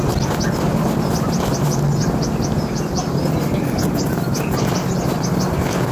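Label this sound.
chirping animal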